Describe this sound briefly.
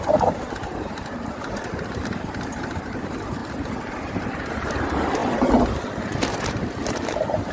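Wind buffeting the microphone of a camera riding on a moving bicycle, a steady rush with a few louder gusts along the way.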